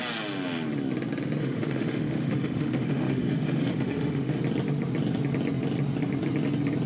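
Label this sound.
motorcycle engine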